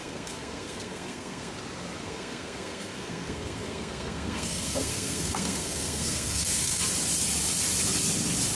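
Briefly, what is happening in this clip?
Food sizzling in a hot frying pan.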